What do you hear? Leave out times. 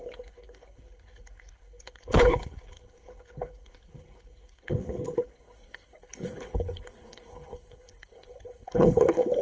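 Underwater sound picked up by a camera in its waterproof housing while spearfishing.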